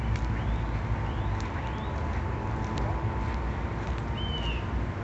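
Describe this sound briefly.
Outdoor walking ambience: faint footsteps on a paved trail over a steady low rumble.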